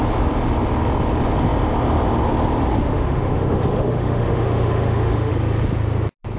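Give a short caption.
Motorbike engine running on the move, steady over a rush of road and wind noise.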